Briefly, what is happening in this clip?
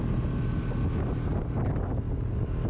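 A vehicle engine running steadily while under way.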